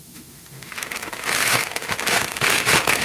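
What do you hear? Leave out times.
Clear plastic bag crinkled and crumpled between the hands close to the microphone.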